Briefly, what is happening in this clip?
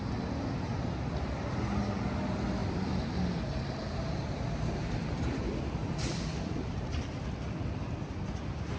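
Downtown street traffic: city buses and trucks running, with a steady engine hum under the road noise.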